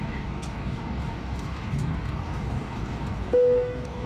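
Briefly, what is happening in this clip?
Airbus A320 cabin noise while taxiing after landing: a steady low rumble with a constant hum.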